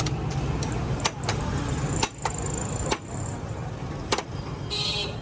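Steady street traffic rumble, with a number of sharp clinks at irregular moments and a short high-pitched beep about four and a half seconds in.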